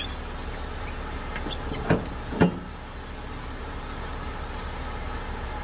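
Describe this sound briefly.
A truck engine idling steadily, with sharp metal clanks and knocks at irregular intervals over it: a steel winch bar working the strap winches on a flatbed trailer.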